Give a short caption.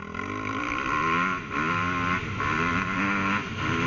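Suzuki RM-Z250 four-stroke single-cylinder dirt bike engine under way, its pitch repeatedly climbing and dropping with the throttle and gear changes.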